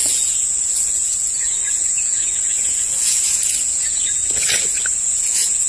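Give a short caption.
Steady, high-pitched drone of insects, with scattered short rustles and knocks from handling and movement in the grass.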